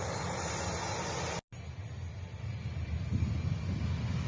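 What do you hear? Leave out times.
Boeing 737-800's CFM56-7B jet engines during the take-off run.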